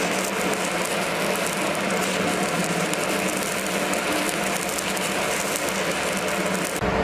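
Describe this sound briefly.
Stick (shielded metal arc) welding electrode burning against steel, a steady loud crackle and sizzle of the arc that starts abruptly as the arc is struck.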